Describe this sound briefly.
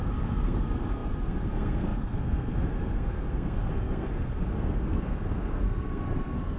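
Honda XRE300's single-cylinder engine running steadily at highway cruising speed, with wind and road rush over the bike.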